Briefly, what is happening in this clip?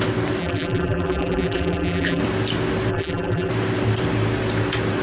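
Close-miked chewing of tortilla-chip nachos, with scattered sharp crunches as chips are bitten, over a steady low hum.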